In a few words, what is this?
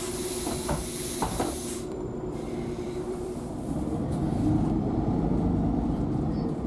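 bus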